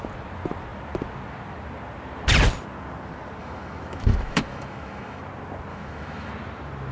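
A car door opened with a loud, sharp clack about two and a half seconds in, then shut with a heavy thud and a click a second and a half later.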